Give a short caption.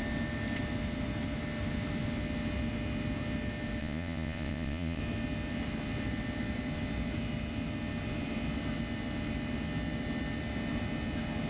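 Cabin noise of a Boeing 737-800's CFM56-7B turbofan engines during the climb after takeoff, heard inside the cabin: steady.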